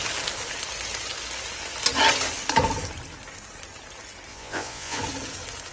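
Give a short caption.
Chicken pieces and cooking fat sizzling in a stone-coated nonstick skillet while a slotted metal spatula scrapes the pan and scoops the pieces out, with several short scrapes and knocks.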